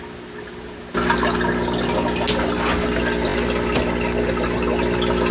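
Aquarium air pump and bubbler running: a steady electric hum under a fine crackle of bubbles, cutting in abruptly about half a second in.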